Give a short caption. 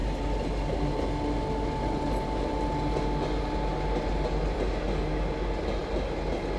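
A 2M62U two-section diesel locomotive passing.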